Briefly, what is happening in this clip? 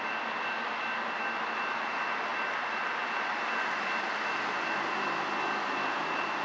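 Grade-crossing warning bell ringing steadily as the crossing gates come down, signalling an approaching train. Under it is the steady rumble of the approaching CSX freight train's diesel locomotives, an ES40DC and an ES44AC.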